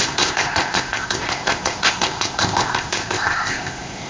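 A rapid series of faint, sharp clicks, about six a second, stopping a little after three seconds in.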